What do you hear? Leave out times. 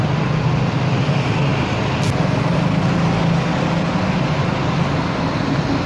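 Steady engine drone of construction-site machinery.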